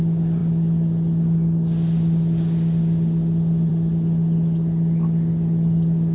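A steady low hum on one unchanging pitch, with its overtone, loud throughout. Now and then a few faint short sounds come through above it.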